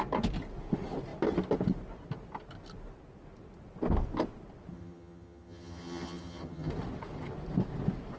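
Clicks and knocks from inside a car as it is parked and its occupant handles the controls and door: a cluster of sharp clicks early, a heavier thump with a second click about three and a half seconds in, and two more clicks near the end.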